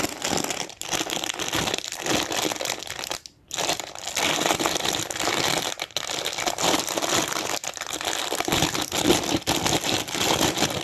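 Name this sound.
plastic bag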